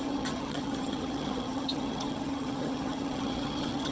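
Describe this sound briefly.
Close-up chewing, biting and mouth smacks from someone eating a sauced breaded chicken wing, with a few sharp clicks.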